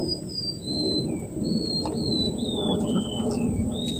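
A bird singing a run of short, clear whistled notes, each about a third of a second, stepping down in pitch from high to lower. The run starts again a little lower just before the end. A steady low background rumble and a thin, steady high tone run underneath.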